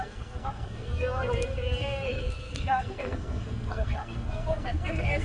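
Girls' voices singing and calling out from the bed of a slow-moving Toyota Hilux pickup, with one held sung note about a second in. Under them runs the low, steady rumble of the truck's engine.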